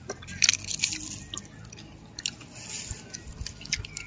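Crisp crunching and chewing of singju, a raw salad of sliced cabbage and chopped greens, in short bursts with sharp crackles about a second in and again around three seconds.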